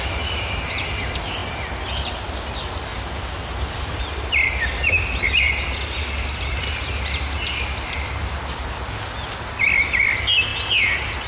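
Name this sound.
animal calls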